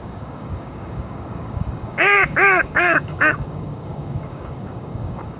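Mallard duck quacking four times in quick succession, about two seconds in, the last quack the shortest.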